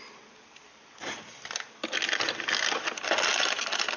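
A clear plastic zip bag crinkling and rustling as it is picked up and handled. After a nearly quiet first second and a short rustle, a dense crackle starts about two seconds in and goes on.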